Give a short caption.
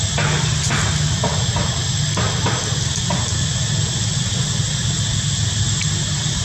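Steady outdoor background of insects droning in high, even tones over a constant low rumble, with scattered small clicks.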